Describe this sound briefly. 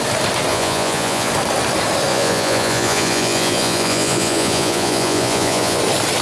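Model train running on its track: a steady rush of wheel noise full of rapid clicking, slowly growing louder.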